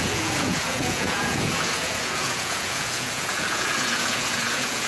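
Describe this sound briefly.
Heavy rain falling steadily on the street and rooftops, a dense, even hiss.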